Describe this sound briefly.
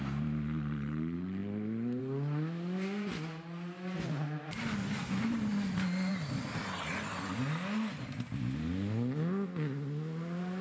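Rally cars, among them a Ford Fiesta, a Mitsubishi Lancer Evolution and a Renault Clio, accelerating hard through a corner one after another. Each engine revs up and drops back sharply at every gear change. The tyres scrabble as a car slides wide.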